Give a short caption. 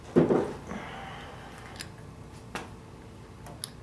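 Scattered clicks and light knocks of a Phillips screwdriver and fingers working the screw of a handlebar control housing on an ATV.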